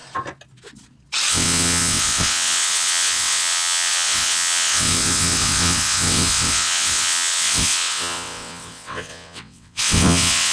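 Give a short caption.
Angle grinder grinding down the rough steel rail of a bench vice stand to clean it up: a steady high whine with uneven rasping where the disc bites the metal.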